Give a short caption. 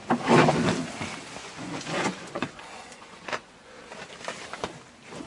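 Scraping and rustling of a caver's coveralls and boots against rock and loose earth as he climbs down into a narrow passage, in several separate bursts.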